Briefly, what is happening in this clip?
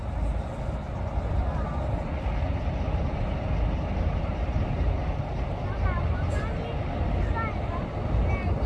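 Busy city street ambience: a steady traffic rumble from passing vehicles and buses.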